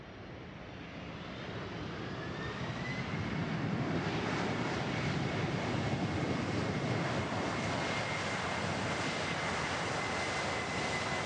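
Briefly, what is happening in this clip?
Boeing 767-300 airliner's jet engines spooling up into full reverse thrust after touchdown.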